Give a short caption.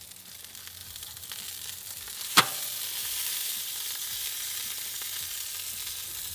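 Melted beef bone marrow sizzling on a tomahawk steak on a hot grill grate: a steady high hiss.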